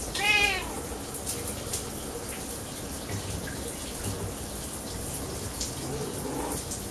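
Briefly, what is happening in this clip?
Siamese cat meowing.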